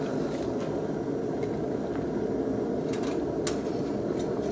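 A forge running with a steady low rushing noise, with a few faint clicks about three seconds in.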